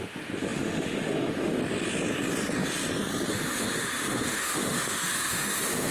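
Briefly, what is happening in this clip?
OS FS-95V four-stroke glow engine of a radio-controlled L-4 Grasshopper model plane, running steadily in flight.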